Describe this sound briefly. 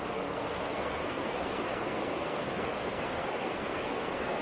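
River water rushing steadily over a mountain stream's riffles, with faint high twittering now and then and a single short knock late on.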